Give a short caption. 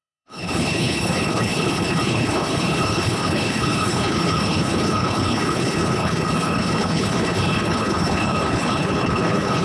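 Airliner turbine engine noise on an airport apron.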